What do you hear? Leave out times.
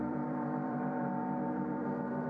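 Large gong played as a gong bath, in a sustained wash of many overtones ringing together and slowly shifting, with no single strike standing out.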